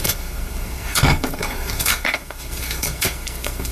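Saber-ground steel knife blade biting into and shaving a stick of resinous fatwood: several short, sharp cuts about a second apart.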